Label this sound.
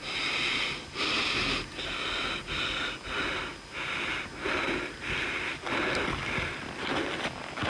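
breathing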